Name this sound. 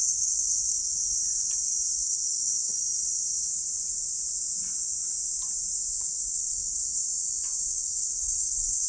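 cicada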